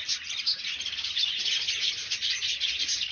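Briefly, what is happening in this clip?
A flock of budgerigars chattering and chirping all at once, a dense, continuous warble of many overlapping calls.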